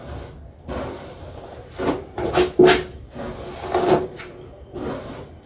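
Comb drawn through long curly hair as it is parted, in a series of short, irregular strokes, the loudest about two and a half seconds in.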